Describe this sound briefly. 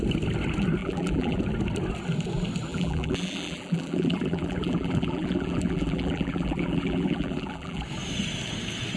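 Scuba diver breathing through a regulator underwater.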